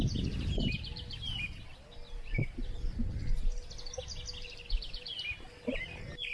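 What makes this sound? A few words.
birds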